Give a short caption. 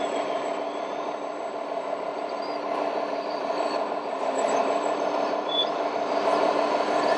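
Radio-controlled scale trucks and a model wheeled excavator running, giving a steady engine-like drone with held tones. A few short high beeps and hisses come over it.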